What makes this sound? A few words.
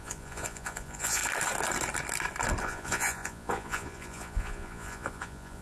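foil wrapper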